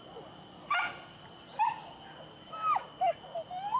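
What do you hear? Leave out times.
Hunting dogs barking, yelping and howling.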